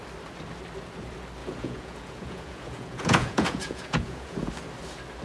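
Steady faint hiss of rain, then a cluster of clicks and knocks about halfway through as a glass-panelled office door is unlatched and pushed open, with a heavier thump right at the end.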